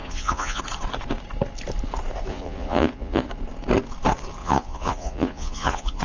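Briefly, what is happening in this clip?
Chunks of freezer frost ice being bitten and chewed: many sharp, irregular crunches in quick succession, with short pauses between bites.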